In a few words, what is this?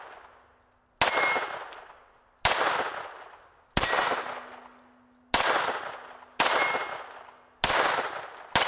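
pistol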